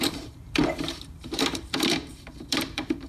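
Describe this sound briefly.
Plastic food-dehydrator trays clicking and knocking against each other in quick, irregular clusters as a loaded tray is set onto the stack and worked to seat it. The tray is not settling into place.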